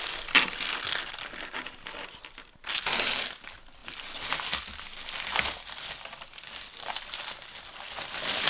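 Clear plastic wrapping crinkling and rustling as it is pulled off a new ski, in irregular handfuls, louder about two and a half seconds in and again near the end.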